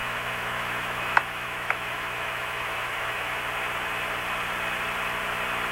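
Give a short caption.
Open air-to-ground radio channel between transmissions: steady hiss and hum.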